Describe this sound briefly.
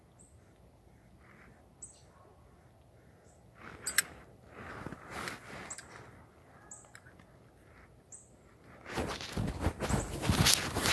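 Handling noise from a phone carried in a pocket.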